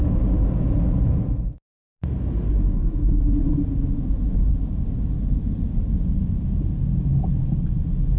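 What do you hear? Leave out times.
Steady low rumble of a car's engine and tyres on the road, heard from inside the moving car.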